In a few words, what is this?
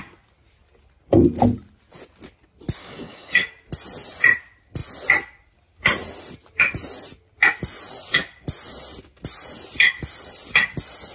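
spray gun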